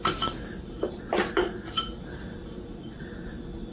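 A few light, separate clinks and knocks in the first two seconds, from frozen mango chunks going into the plastic jar of a Ninja blender.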